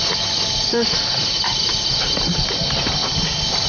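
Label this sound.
goat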